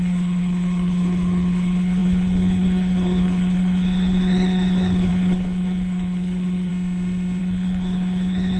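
Onboard sound of an EasyStar RC plane's brushless motor and propeller in flight: a steady hum with a low, uneven rumble of air on the microphone, and a higher motor whine that rises and falls twice as the motor speeds up and slows.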